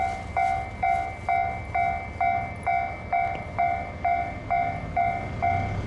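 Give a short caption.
Level-crossing warning bell ringing in quick two-tone pulses over the noise of a passing Keikyu train.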